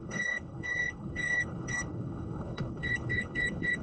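Non-contact voltage detector of a Kaiweets HT208D clamp meter beeping as it picks up voltage from a live mains plug and cord. The beeps are short and high-pitched, about half a second apart at first, then come faster and shorter about three seconds in as the reading strengthens.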